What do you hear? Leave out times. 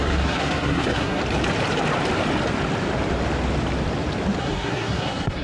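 Sea waves washing against the rocks of a breakwater, with wind buffeting the microphone; the surf swells louder several times.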